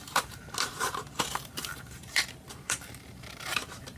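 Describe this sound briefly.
Thin plastic bottle strips being pushed outward one by one by hand into petals, each giving a sharp plastic click as it bends over, with faint crinkling between. About ten clicks at irregular intervals.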